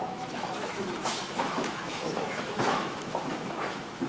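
Low murmur of children's and audience voices, with scattered knocks and shuffling, a couple of them more distinct about a second in and near three seconds in.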